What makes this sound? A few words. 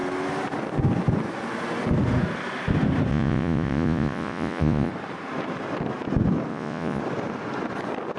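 car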